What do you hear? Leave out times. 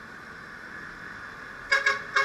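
Three short, loud beeps of a vehicle horn, close together, over steady street-traffic noise.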